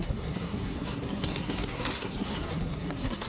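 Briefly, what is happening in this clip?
Wind buffeting the microphone: a steady low rumble with faint scattered knocks.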